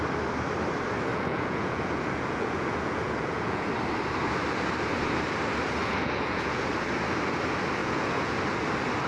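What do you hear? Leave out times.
Water rushing over shallow rocks and pouring over a low dam's spillway: a steady, even rush.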